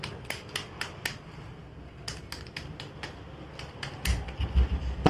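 Sharp clicks of domino playing cards being handled and tapped on the mat, coming in short quick runs of three or four. A low rumble sits under them near the end.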